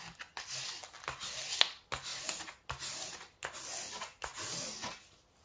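Hands rubbing a protective release sheet back down onto a glue-coated diamond-painting canvas: repeated dry swishing and rustling strokes as the sheet is re-stuck to the adhesive.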